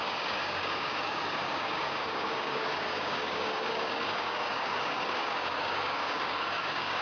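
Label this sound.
motorcycle engine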